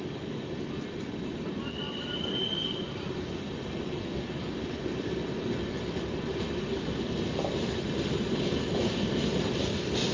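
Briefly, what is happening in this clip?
Passenger train of LHB coaches rolling past, its wheels rumbling and clacking steadily over the rail joints.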